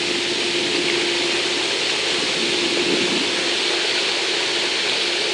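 Bascule bridge's drive machinery running with a steady hum as the bridge leaf rises, under a steady hiss.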